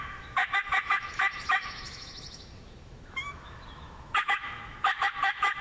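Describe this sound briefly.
Wild turkey calling loudly: repeated runs of quick, sharp notes, several runs coming back to back with short pauses.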